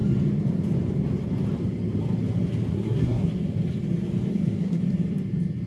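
Large hand-turned potter's wheel, with no motor, spinning with a steady low rumble while a small clay pot is shaped on it.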